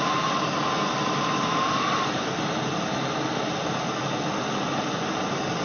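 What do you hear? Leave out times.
Handheld gas torch burning with a steady hiss while its flame heats a brass fitting for soldering.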